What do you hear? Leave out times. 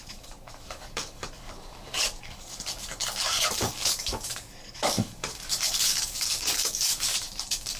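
Cardboard trading-card mini-boxes handled, with repeated knocks and taps as they are lifted out and stacked on a table.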